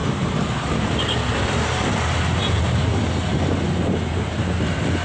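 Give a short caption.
Steady low rumble of road and traffic noise heard from a vehicle moving through city traffic, with wind on the microphone.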